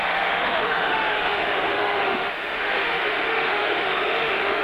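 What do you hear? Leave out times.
Steady stadium crowd noise, many voices blended into one even din.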